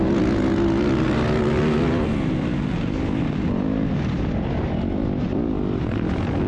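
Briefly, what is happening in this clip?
Several motocross bikes racing, their engines overlapping and revving up and down as they accelerate, shift and back off around the track.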